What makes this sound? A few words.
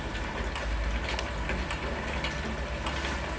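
ticking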